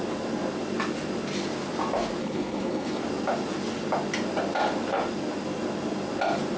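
Hard plastic air freshener casing clicking and knocking as it is handled and pressed shut by hand: a handful of light, separate taps, the loudest about four and a half seconds in and another near six and a half.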